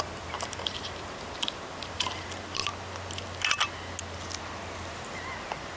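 Sharp metallic clicks and taps as 10-gauge blank shells are handled and loaded into the breech of a stainless double-barrel signal cannon. There is a close pair of clicks a little under three seconds in and a louder cluster about a second later.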